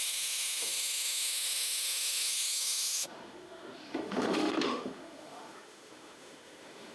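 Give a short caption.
Aluminium pressure cooker venting steam.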